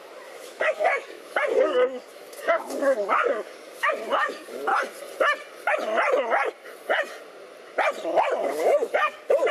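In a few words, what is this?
dog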